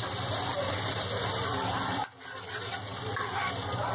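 Boiled rajma and whole black urad dal sizzling in hot tomato-onion masala in a kadhai as a ladle stirs them in and scrapes the pan. The sizzle breaks off suddenly a little past halfway and starts again.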